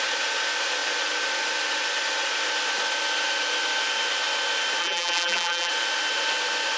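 Steady machine whir, with a few high, thin whining tones held level over an even hiss.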